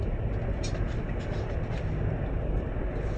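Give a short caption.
Steady low rumble of a Tohoku Shinkansen train heard from inside the passenger cabin as it runs slowly alongside the terminal platform, coming in to stop.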